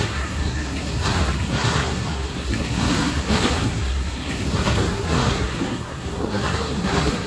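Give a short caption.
Freight train of autorack cars rolling past, steel wheels clacking over rail joints in a repeating run over a steady low rumble.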